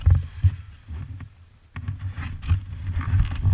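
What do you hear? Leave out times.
Water slapping and sloshing against the hull of a floating personal watercraft in irregular bursts.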